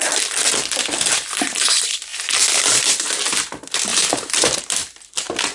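Plastic wrapping on a perfume box crinkling as it is handled and pulled at, an irregular crackle that is loudest about two to two and a half seconds in.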